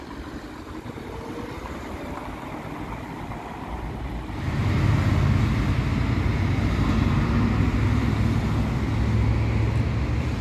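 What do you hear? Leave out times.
Outdoor urban ambience: a low rumble of passing road vehicles with wind on the microphone.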